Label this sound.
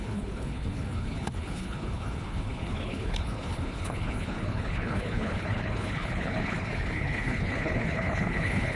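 train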